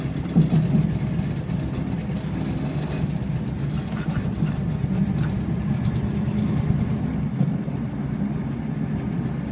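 1959 Ford Thunderbird's V8 running as the car drives slowly, heard from inside the cabin: a steady low engine drone.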